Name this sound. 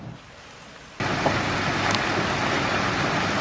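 rain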